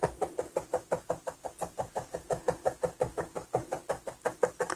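A single 40-gauge spiral felting needle jabbing into wool on a felting pad in faint, quick, even taps, about six a second, tacking stray fibres in at the edge of the shape.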